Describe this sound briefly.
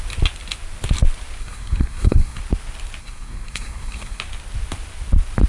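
Plastic stretch wrap on a parcel being cut and torn open with a blade: irregular dull thumps and crinkling, with a low steady hum underneath.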